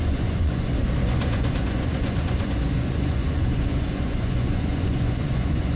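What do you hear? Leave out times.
Steady low rumble of a Boeing 777-200 with Rolls-Royce Trent engines, heard from inside the cabin as the airliner taxis.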